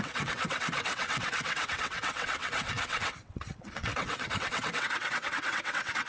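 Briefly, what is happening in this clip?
A carrot grated by hand on a four-sided metal box grater: quick, even scraping strokes in a steady run.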